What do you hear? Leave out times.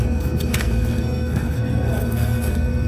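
Steady low machine hum.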